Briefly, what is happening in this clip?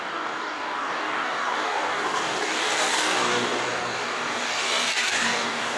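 Cars passing close by on a city street.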